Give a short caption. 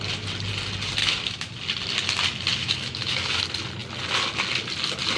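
Thin plastic packaging bags crinkling and rustling as a toy is pulled out of its wrapping by hand, an irregular crackle throughout.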